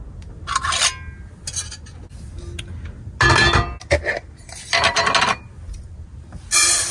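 Small glass jars being handled: several separate clinks of glass on glass and on a wooden counter, and a screw-top lid grating as it is twisted open, the loudest clink about halfway through.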